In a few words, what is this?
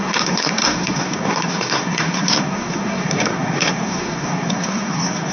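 plastic bag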